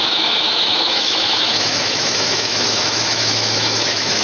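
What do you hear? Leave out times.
Stihl FSA135R battery string trimmer running at speed, its line hissing through tall weeds.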